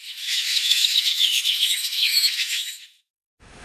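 Many small birds chirping together in quick, dense twitters for about three seconds, then cutting off abruptly. Near the end comes a short whoosh with a deep rumble under it, swelling and fading within about a second.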